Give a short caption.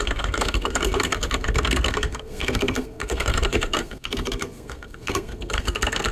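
Fast touch-typing on a mechanical keyboard with stock Gateron Brown tactile switches: a dense, rapid run of key clacks with a few short pauses.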